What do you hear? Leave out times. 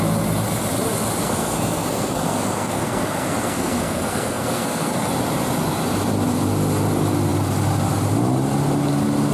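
Road traffic passing on a wet road: a large intercity bus's engine drones by over a steady hiss of tyres on wet asphalt.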